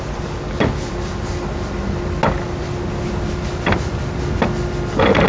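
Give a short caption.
Camera and tripod handling noise: a few scattered light knocks and clicks.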